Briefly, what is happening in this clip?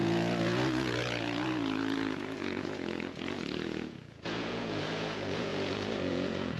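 X Pro Templar 250's air-cooled single-cylinder four-stroke engine under way on a dirt trail, revving up and down with the throttle.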